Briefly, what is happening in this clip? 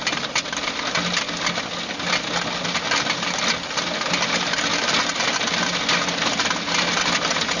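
Heavy rain shower falling steadily: a loud, dense hiss of countless drops striking roof and ledge.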